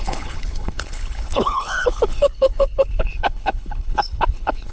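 Hooked largemouth bass splashing as it is hauled out of the water onto the bank, over a steady rumble of wind on the microphone. From about halfway through comes a quick run of clicks, roughly four or five a second.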